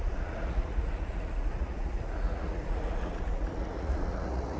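Pickup truck approaching along the road: a steady low rumble of engine and tyres.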